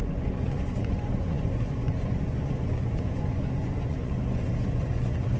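Inside a moving truck's cab: a steady low drone of the engine with tyre and road rumble.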